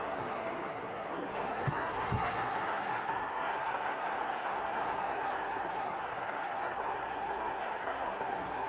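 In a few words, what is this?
crowd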